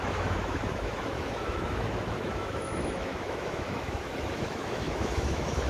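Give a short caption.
Steady traffic noise from passing vehicles, swelling and fading several times over a low rumble.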